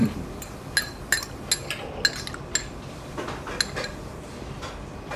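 Cutlery clinking against a plate as food is eaten: a string of irregular light clinks, each with a brief metallic ring, thicker in the first few seconds and sparser after.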